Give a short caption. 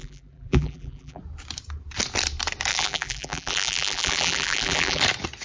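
Foil wrapper of a Magic: The Gathering booster pack being torn open and crinkled.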